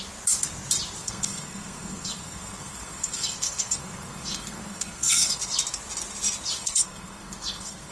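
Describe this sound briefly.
Stainless-steel parts of a homemade wood stove, made from a perforated cutlery drainer, clinking and knocking together with a steel mug as the stove is put together. Scattered light metallic clinks.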